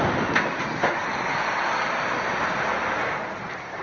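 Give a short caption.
Heavy truck's diesel engine running close by as it pulls away.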